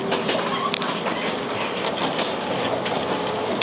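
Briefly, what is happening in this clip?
Electric commuter train running on jointed track, heard from inside its driver's cab: a steady rumble of wheels on rail with frequent irregular clicks and rattles as the wheels cross rail joints.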